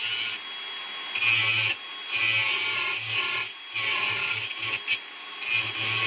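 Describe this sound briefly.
Abrasive cut-off wheel on a power tool grinding through high-carbon steel plate to cut out a knife blade blank: a harsh grinding noise over the tool's motor hum, cutting in and out many times in short passes.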